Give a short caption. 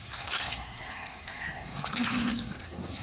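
Hands digging and sloshing through shallow muddy water and grabbing a catfish.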